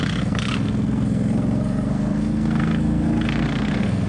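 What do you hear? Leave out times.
ATV engine revving hard as the quad is driven through deep mud and water, its pitch rising and falling with the throttle.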